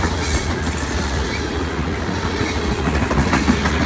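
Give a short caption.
Freight cars rolling past at close range: a steady, loud rumble of steel wheels on rail with a clickety-clack over the rail joints.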